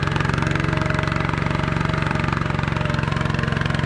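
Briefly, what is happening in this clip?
Two-wheel walking tractor's single-cylinder diesel engine running under load as it hauls a sack-laden trailer through deep mud.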